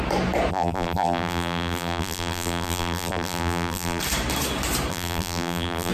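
A tarot deck being shuffled by hand. Four or five sharp clicks come quickly about half a second to a second in, then a steady patter of softer card clicks follows, over a low hum.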